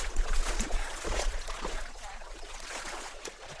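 Shallow river water sloshing and splashing around the legs of someone wading, with a low rumble on the microphone during the first second and a half.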